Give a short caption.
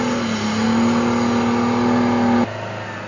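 Engines of military vehicles running as they drive along a dirt track.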